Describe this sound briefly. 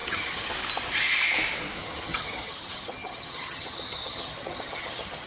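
Peafowl during a white peacock's courtship display: a few short, harsh bursts of sound.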